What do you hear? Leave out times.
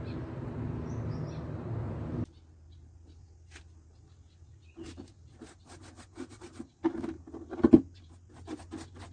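Hands working a large plastic flower pot.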